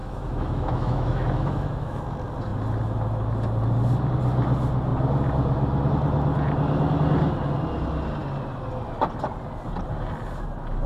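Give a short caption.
Scania 142M V8 diesel truck engine heard from inside the cab while driving. The engine note climbs as it pulls and drops back between gears.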